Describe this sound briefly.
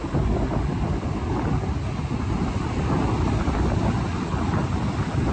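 Atlantic surf breaking and washing up a sandy beach, a steady rushing noise, with wind buffeting the microphone.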